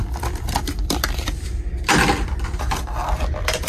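Clear plastic blister tray of a trading-card box being handled and lifted out: a string of light plastic clicks and ticks, with a louder knock about two seconds in.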